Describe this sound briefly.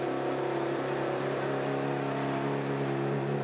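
A 2008 Honda CBR600RR's inline-four engine, fitted with a Two Brothers Racing aftermarket exhaust, idling steadily just after being started.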